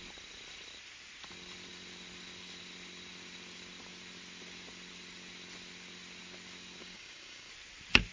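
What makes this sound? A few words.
rain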